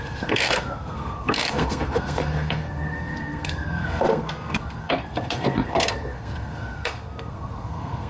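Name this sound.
siren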